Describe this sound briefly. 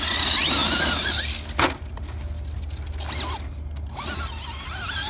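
Brushless electric motor of a 1/10-scale Traxxas Slash 2WD RC monster truck whining up and down in pitch in repeated bursts as it is throttled over loose shell-gravel dirt, with a few short knocks between bursts.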